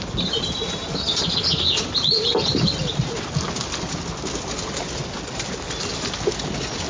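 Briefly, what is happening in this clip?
Flock of Zwartbles sheep feeding at a trough.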